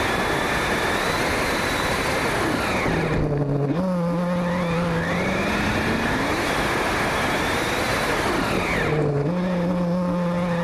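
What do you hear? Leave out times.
Radio-controlled Inferno buggy running hard over grass and dirt, heard from its onboard camera. The motor's pitch rises and falls again and again with the throttle, over constant noise from the tyres and the ground.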